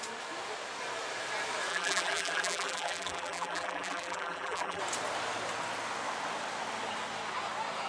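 Busy street ambience: indistinct voices of passers-by over a steady wash of traffic noise.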